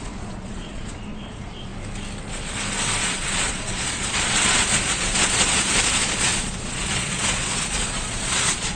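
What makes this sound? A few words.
plastic bag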